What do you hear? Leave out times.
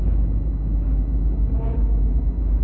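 Steady low hum and rumble with background hiss from an old recording.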